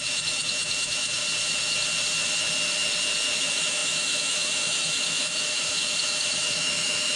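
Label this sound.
power drill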